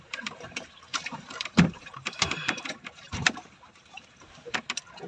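Irregular clicks and knocks aboard a fishing boat, the loudest a thump about one and a half seconds in.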